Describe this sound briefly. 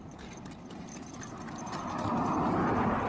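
A car passing on the paved road.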